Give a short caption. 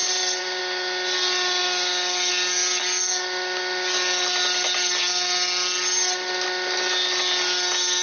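Table saw running steadily with a constant motor hum while its circular blade cuts through wooden boards in repeated passes.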